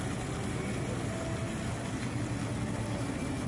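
Indoor fountain's water jets splashing steadily into the basin, over a low steady hum.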